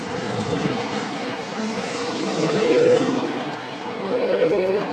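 Small waves washing onto a pebble shore, with seals calling: two long, steady-pitched moaning calls, one about two and a half seconds in and another about four seconds in.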